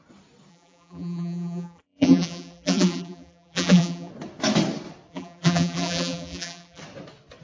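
A sleeping cat gives a single short snore. Then a dog barks loudly about six times in quick succession.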